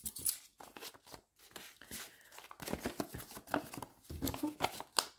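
Hands handling paper cash envelopes and coins: irregular rustling and crinkling of paper with small clicks.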